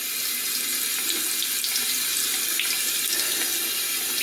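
A bathroom pillar tap running a thin, steady stream into a white ceramic basin, splashing off a waterproof glove held under it.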